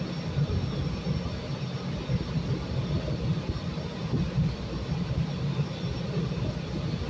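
Steady low rumble from a CTA 5000-series rapid-transit car standing at the station with its doors open, its onboard equipment running.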